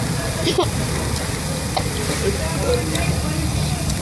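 A young child's short squeal rising in pitch, about a second in, over a low, quiet background hum; a faint click follows a second later.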